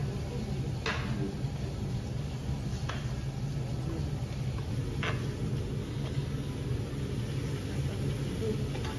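Food sizzling steadily as it fries, with a few short clicks about a half, two and a half and four and a half seconds in.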